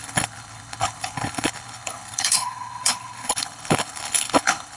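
Guinea pigs chewing at a treat toy of cardboard tube rings and willow sticks: scattered sharp crunches and clicks, the loudest cluster about halfway in. A faint steady tone sounds briefly in the middle.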